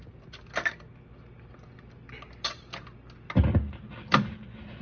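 Record changer cycling between 45s: a run of mechanical clicks, a dull thump about three and a half seconds in as the next record drops onto the platter, then a sharp click as the tone arm sets down, with a faint steady motor hum after.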